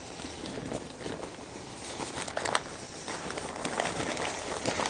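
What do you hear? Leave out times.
Grease-soaked pink butcher paper crinkling and rustling as it is peeled open from a smoked brisket.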